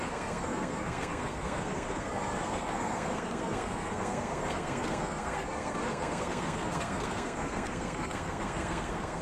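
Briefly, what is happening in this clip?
Steady wind rushing over a microphone held out of a moving Indian Railways passenger coach's window, mixed with the train's running noise on the track.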